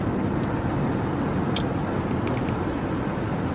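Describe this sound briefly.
Steady low rumble of a car driving at highway speed, heard from inside the cabin: engine and tyre noise.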